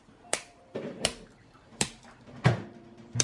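Hobby side cutters snipping plastic model-kit parts off the runner: a series of sharp snaps, about six, a little more than a second apart at most. A low steady tone comes in near the end.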